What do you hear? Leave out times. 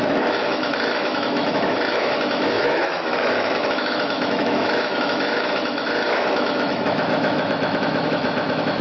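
Aprilia RS50's 50cc two-stroke single engine on its first start, being revved with the throttle blipped up and down.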